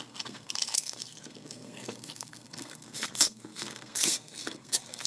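Crunching and chewing on a crisp-battered fried chicken wing close to a microphone: a scatter of sharp crunches, the loudest a little under three and a half seconds in.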